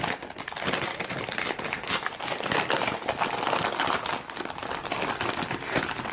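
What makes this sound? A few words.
plastic bag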